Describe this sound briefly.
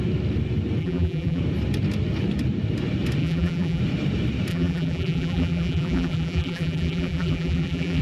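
Cabin noise of an Embraer E195-E2 on its takeoff roll: the Pratt & Whitney PW1900G geared turbofans at takeoff thrust, a steady loud low rumble with a faint high whine on top.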